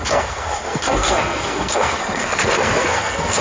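Bamboo polo fish traps plunged again and again into shallow floodwater by wading boys, about five sharp splashes roughly a second apart over a steady wash of sloshing water.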